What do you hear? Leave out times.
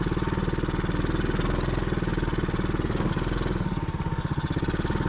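A quad bike's (ATV's) engine running steadily while the machine is ridden along, heard close up from the rider's seat.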